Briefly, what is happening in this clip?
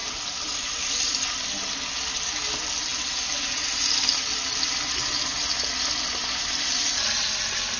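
Marinated fish pieces shallow-frying in hot oil in a non-stick pan: a steady sizzle, with a wooden spatula now and then turning the pieces.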